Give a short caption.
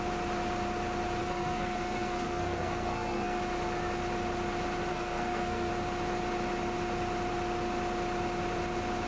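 Steady running noise inside a standing Karosa B961E articulated city bus, its engine idling, with two steady whining tones, one an octave above the other, over an even hum.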